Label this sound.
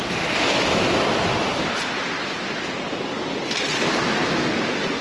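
ocean waves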